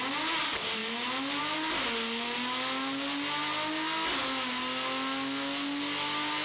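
Mercedes-AMG C43's 3.0-litre twin-turbo V6 breathing through an Fi valved exhaust, pulling at full throttle on a chassis dyno. The engine note climbs, drops back at three upshifts about a half, two, and four seconds in, and rises more slowly in each higher gear.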